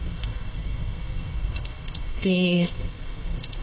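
A few faint, scattered computer mouse clicks over near-silent room tone, made while placing copied blocks in a CAD drawing. A short voiced sound, like a brief 'um', comes about two and a half seconds in.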